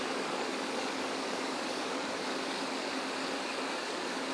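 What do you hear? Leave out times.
Container freight train rolling past, a steady rumble of wheels on rail with a low steady hum, slowly growing quieter.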